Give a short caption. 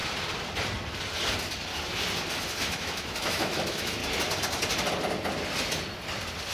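Freight train of sliding-wall covered wagons rolling past, a steady rumble with the wheels clacking over the rail joints.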